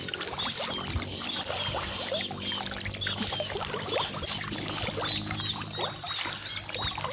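Nile tilapia splashing at the pond surface as they feed on floating pellets: an uneven patter of small splashes and slaps over a steady wash of water. The fish are feeding less eagerly than usual.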